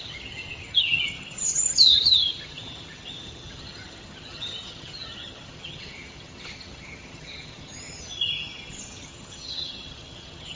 Soundscapes > Nature
20250418 21h00-00h00 - Gergueil forest chemin de boeuf
Subject : One of a few recordings from 10h37 on Friday 2025 04 18, to 03h00 the Saturday. Date YMD : 2025 04 18 Location : Gergueil France. "Chemin de boeuf". GPS = 47.23807497866109, 4.801344050359528 ish. Hardware : Zoom H2n MS mode (decoded in post) Added wind-cover. Weather : Half cloudy, little to no wind until late evening where a small breeze picked up. Processing : Trimmed and Normalized in Audacity.
Zoom-H2N, Cote-dor, France, Forest, forret, field-recording, 2025, nature, Rural, ambiance, birds, H2N, MS, country-side, ambience, Bourgogne-Franche-Comte, windless, Gergueil, spring, 21410, April, Mid-side